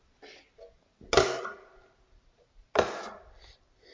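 Steel drywall trowel scooping joint compound out of a bucket and scraping it onto a hand-held hawk: two sharp strokes about a second and a half apart, each trailing off over about half a second.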